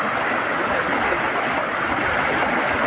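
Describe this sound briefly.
Shallow river water running over rocks and small rapids, a loud, steady rush. Faint voices come through it now and then.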